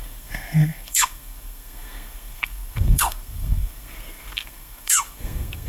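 Close-miked ASMR mouth sounds: three quick kissing squeaks, each a sharp falling chirp, about two seconds apart, with soft breathy rustles after the later two. A brief hum comes a little before the first.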